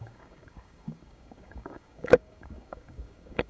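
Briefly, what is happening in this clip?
Muffled underwater sound while snorkeling.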